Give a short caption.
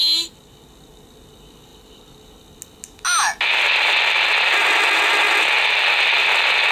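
Baofeng BF-F9 V2+ handheld radio.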